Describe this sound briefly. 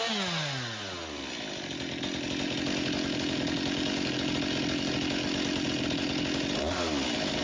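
Stihl MS 261 two-stroke chainsaw idling with a few quick throttle blips.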